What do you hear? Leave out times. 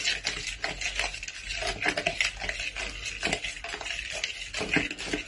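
A metal utensil beating butter, sugar and egg in a plastic mixing bowl: faint, irregular clicks and scrapes against the bowl's sides as the mixture is stirred.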